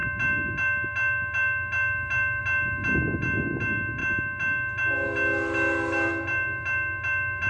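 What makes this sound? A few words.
crossing bell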